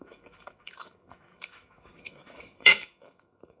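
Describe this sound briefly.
Eating sounds: a metal fork clicking and scraping on a ceramic plate while twirling spaghetti.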